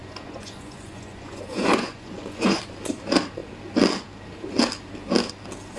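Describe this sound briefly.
Close-up crunching of frost-coated ice chunks being bitten and chewed.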